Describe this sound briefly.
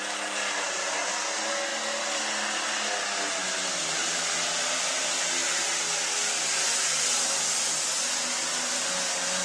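Hot farm class tractor's turbocharged diesel engine running at full throttle under load as it pulls the weight sled.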